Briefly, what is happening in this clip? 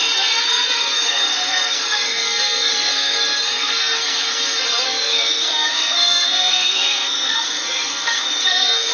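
Small rotary tool running steadily with a diamond drill bit, drilling through a piece of sea glass.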